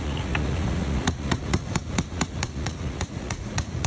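A small hammer tapping metal parts of an EGR valve actuator into place. It starts with two separate blows, then from about a second in there is a quick run of about four or five taps a second, stopping shortly before the end.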